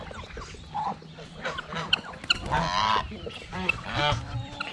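Domestic geese honking repeatedly, the calls coming in quick runs and growing busier in the second half.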